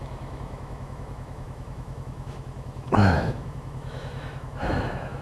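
Motorcycle engine idling steadily at a standstill, a low pulsing rumble. About three seconds in, and again near five seconds, the rider breathes out heavily into the helmet microphone, struggling to breathe in the cold.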